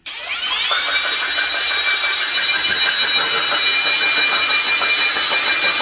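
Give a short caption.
Cordless drill driving a Malco Turbo Shear head through thin sheet metal. After a short lull and one brief sound.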